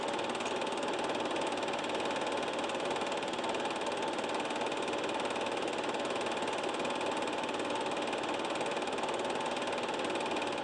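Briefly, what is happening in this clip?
Film projector running: a steady mechanical clatter and whir that never changes, with a few held tones in it.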